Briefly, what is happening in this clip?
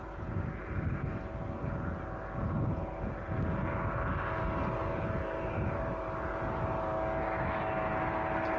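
Racing powerboat's outboard engine at full throttle, a loud steady high-pitched drone.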